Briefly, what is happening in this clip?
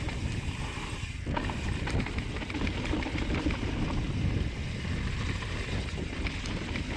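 Mountain bike ridden fast down a rough dirt and rock trail: wind buffeting the action camera's microphone, with the tyres rolling over dirt and stones and the bike rattling and knocking over bumps.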